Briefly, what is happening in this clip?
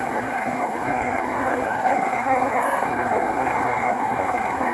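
Steady running noise of an SRT Light Red Line electric commuter train, heard from inside the passenger car as wheels rumble on the rails at speed.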